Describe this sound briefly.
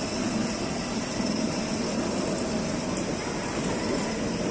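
A battery-powered ride-on toy car running: its electric drive motors humming and its plastic wheels rolling on a hard polished floor, against a steady background hubbub of a busy indoor mall.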